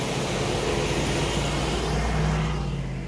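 A motor vehicle driving past on the road: a steady engine hum under tyre and road noise, swelling to its loudest a little past the middle and then easing off.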